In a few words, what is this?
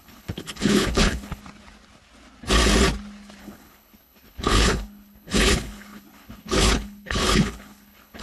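sewing machine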